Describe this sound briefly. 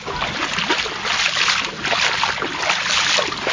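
Water sloshing and splashing around a small fishing boat, an irregular crackly wash of small splashes, with a faint steady low hum underneath.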